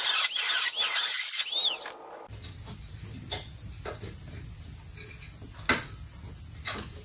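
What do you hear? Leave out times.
Small high-speed rotary cutting tool cutting out a metal brace in a truck radiator core support, its high whine dipping in pitch as it bites and rising again as it frees up, several times over.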